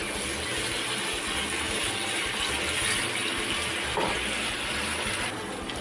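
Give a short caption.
Bitter melon and beef strips sizzling in a hot nonstick frying pan while being stir-fried, with a few sharp knocks of the spatula against the pan.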